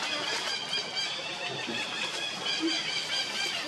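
A baby monkey crying in short, high-pitched squeaks, repeated over and over.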